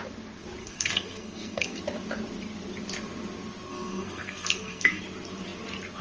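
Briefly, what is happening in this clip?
Light splashes and drips of bathwater in a plastic baby bathtub as an infant's legs are moved through the water: a handful of short, separate splashes.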